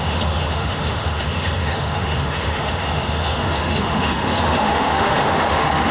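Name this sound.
train horn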